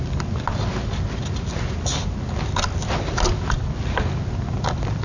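Scattered light clicks and taps, about eight in all, from hands working a foam sealing strip into the gap along the bottom of a window air conditioner, over a steady low hum.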